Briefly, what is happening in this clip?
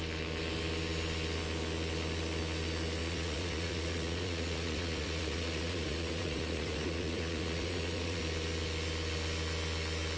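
Paramotor engine and propeller running at a steady throttle in flight, heard close behind the pilot's head: a constant low drone that holds the same pitch throughout.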